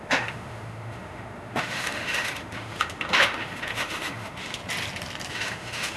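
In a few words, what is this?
plastic bag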